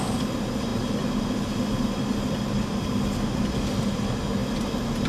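Steady low rumble and hum inside a Boeing 717's cockpit as the jet taxis. About half a second in, the outdoor ramp noise with a high steady whine cuts off.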